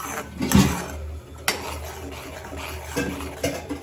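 Metal slotted spoon stirring thick tomato sauce in a metal pan, scraping and clinking against its sides and bottom in a string of sharp knocks, the loudest just under a second in, over a steady low hum.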